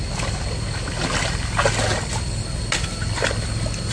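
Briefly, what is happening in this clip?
A hoe working wet mud in a flooded rice paddy to build up the field's earthen edge: irregular wet slaps, squelches and scrapes of the blade in mud and water, with a thin steady high tone behind them.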